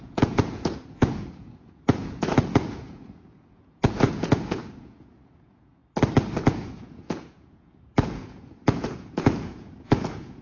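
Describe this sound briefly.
Fireworks going off in quick succession.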